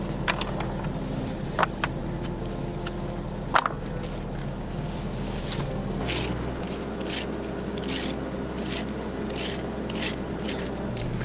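Scraping and rubbing strokes with scattered sharp knocks, a quick run of repeated scrapes in the middle, over a steady low hum.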